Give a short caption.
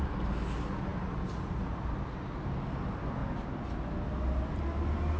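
Gasoline pump dispensing fuel amid a steady low rumble of idling and passing vehicles.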